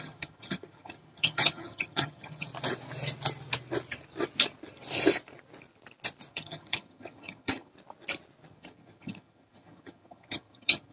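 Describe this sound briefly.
Close-up eating sounds: wet chewing and lip smacks in short irregular clicks, with fingers mixing rice and curry on a plate.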